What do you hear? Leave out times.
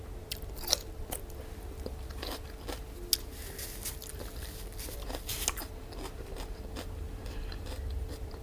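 Close-miked eating: chewing and wet mouth clicks on mouthfuls of rice in okra stew sauce, eaten by hand.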